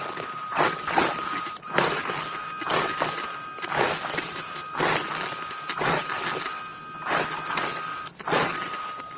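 Underwater scooter (diver propulsion vehicle) motor running with a steady whine, heard underwater, with rushes of water noise about once a second.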